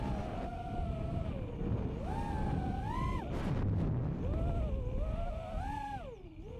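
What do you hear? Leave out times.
Racing quadcopter's Racerstar BR2306S 2700 kV brushless motors spinning DAL 5045 three-blade props, heard through the onboard camera's microphone: a buzzing whine that rises and falls with the throttle over a rush of prop wash and wind.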